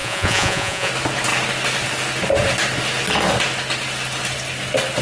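Knife cutting an onion on a cutting board, then the onion being pulled apart by hand: a few scattered knocks and rustles, the loudest a little past three seconds in. Under them runs a faint steady sizzle of butter heating in a frying pan.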